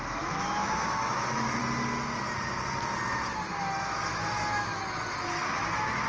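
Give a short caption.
Wheel loader heard from inside its cab.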